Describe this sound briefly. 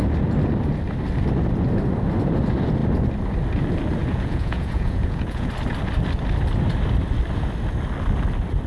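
Wind buffeting the microphone of a camera riding on a mountain bike, over a steady low rumble from the bike rolling along a dirt trail.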